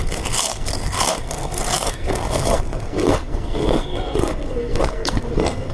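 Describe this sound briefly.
Close-up crunching and chewing of fried papad.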